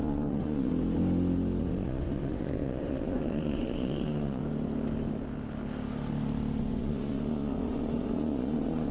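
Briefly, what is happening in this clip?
Trail bike engine heard from the rider's own bike, running under load up a rough track, its pitch rising and falling with the throttle and dropping sharply a few times.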